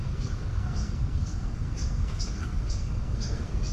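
A small bird chirping over and over, short high chirps about two or three times a second, over a steady low rumble of wind on the microphone.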